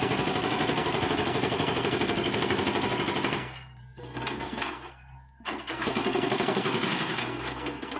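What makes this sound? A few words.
hydraulic breaker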